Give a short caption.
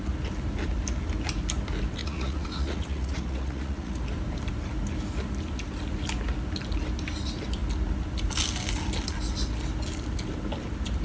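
Mouth sounds of people eating pho: chewing and slurping noodles and broth. Scattered light clicks of chopsticks and spoons on ceramic bowls run throughout.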